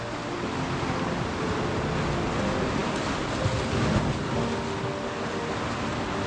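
Sea surf washing and breaking against rocks, a steady rushing noise, with wind buffeting the microphone.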